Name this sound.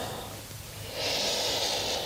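breathing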